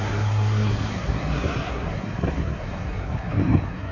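Street traffic ambience: a motor vehicle's low hum is loudest in the first second or two, then eases. Wind buffets the phone's microphone in two short gusts near the end, the second the loudest moment.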